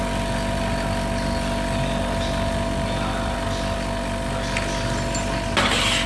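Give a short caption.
Small bottle-filling machine running with a steady hum while miniature glass whiskey bottles are filled by hand.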